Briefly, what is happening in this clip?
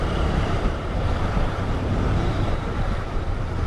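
Motorcycle engine running while riding slowly through town traffic, with the noise of surrounding traffic.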